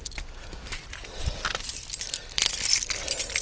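A bunch of car keys jangling and clinking in the hand, with a series of short rattles and clicks from handling.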